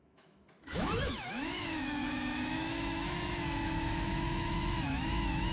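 GEPRC CineLog35 FPV quadcopter's brushless motors and propellers, nearly quiet for about a second, then spinning up sharply with a rising whine as the throttle is opened. They settle into a steady high-pitched whine of several tones, with a brief dip in pitch near the end.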